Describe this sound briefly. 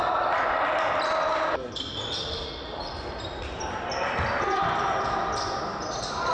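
Live sound of a basketball game in a large, nearly empty hall: the ball bouncing on the hardwood court, with players' and coaches' voices calling out and echoing.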